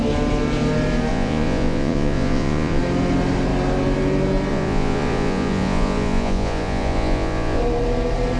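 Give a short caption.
Porsche 944 Cup race car's four-cylinder engine heard from inside the cockpit at racing speed, its pitch climbing repeatedly and dropping back at several points as the car accelerates, shifts and slows for corners.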